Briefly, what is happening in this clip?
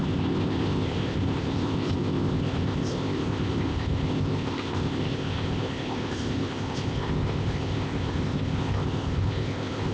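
Steady low rumble of background noise, with a few faint light clicks scattered through.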